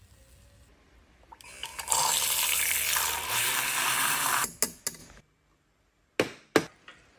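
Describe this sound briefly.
A quiet low hum with small clicks.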